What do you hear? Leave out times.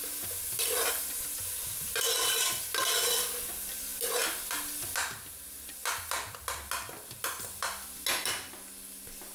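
A metal spoon stirs and scrapes chopped tomatoes through a sizzling onion-and-spice masala in a metal pot.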